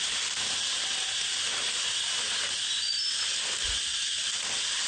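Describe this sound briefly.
Leafy vines being cut with a machete and pulled up by hand: scattered rustling and sharp snaps of stems, over a steady high buzz of insects.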